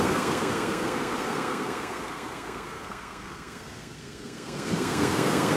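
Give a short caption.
Sea surf.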